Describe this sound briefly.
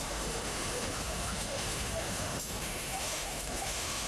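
Garment-factory machine noise.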